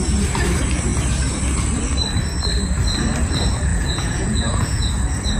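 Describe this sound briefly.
Insects in grass and shrubs.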